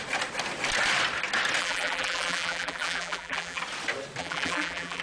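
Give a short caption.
Stiga Play Off table hockey game in play: rods slid and spun.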